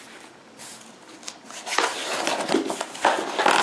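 Paper pages of a ring-bound service manual being handled and turned, rustling, with a few sharp ticks and a louder swish of a page near the end.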